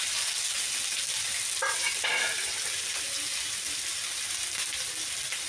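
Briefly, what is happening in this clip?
Chopped onions and green chillies sizzling in hot oil in a steel karai, being fried until brown.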